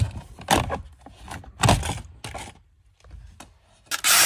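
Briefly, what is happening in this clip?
Plastic interior trim panels of a Volkswagen Caddy being unscrewed and pried loose by hand: a string of clicks, knocks and scrapes of hard plastic.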